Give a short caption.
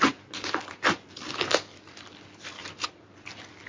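Hands squishing, pressing and kneading soft, sticky slime studded with small beads, giving clusters of wet pops and crackles.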